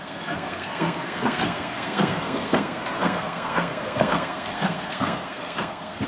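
Steam locomotive hissing as it lets off steam, with irregular clanks and knocks through the hiss.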